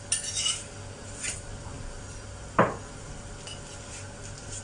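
A metal spoon scraping and rubbing on a chapati in a flat pan on the stove as the flatbread is turned and handled, with one sharp clink a little past halfway.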